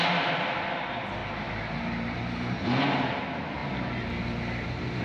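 Lamborghini Aventador's V12 engine running as the car pulls away at low speed, revving up twice: once right at the start and again about two and a half seconds in.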